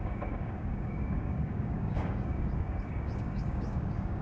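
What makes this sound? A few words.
diesel train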